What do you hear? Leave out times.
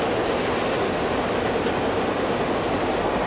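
Freight train of enclosed autorack cars rolling past at steady speed: a continuous, even rumble of steel wheels on rail.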